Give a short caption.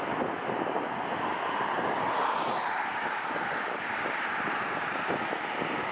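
Jet airliner engines running as an aircraft passes, a steady rushing noise.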